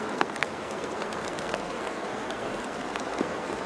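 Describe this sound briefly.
Steady rain falling and dripping through moss-covered forest branches, an even hiss with now and then a louder single drop.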